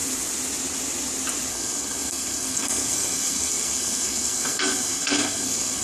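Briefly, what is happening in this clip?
Balls of egg-and-flour dough shallow-frying in hot oil in a non-stick kadai: a steady sizzle that slowly grows louder as the pan fills, broken by a few sharp clicks and taps.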